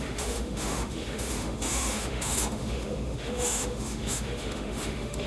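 Black felt-tip permanent marker drawing on paper: a run of short, scratchy pen strokes, about two a second, over a steady low hum.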